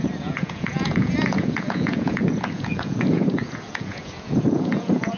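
Indistinct voices of people talking across an open field, with a quick series of sharp clicks, several a second, from about half a second in and a few more near the end.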